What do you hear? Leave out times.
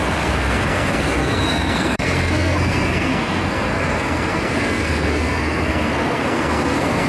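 City bus diesel engines running and pulling away amid street traffic.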